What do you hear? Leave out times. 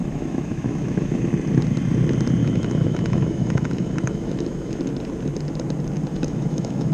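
N-scale Minitrix V 160 model diesel locomotive and its open freight wagons running past close by on the track.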